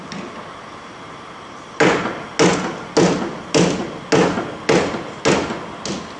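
Eight loud, evenly paced bangs, a little under two a second, each dying away briefly, the last one weaker: something being struck over and over.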